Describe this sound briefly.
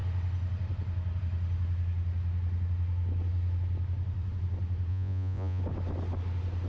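Freight train rolling by: a steady low rumble.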